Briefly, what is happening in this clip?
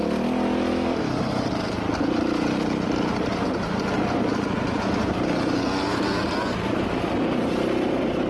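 Dirt bike engine running under load on a trail ride.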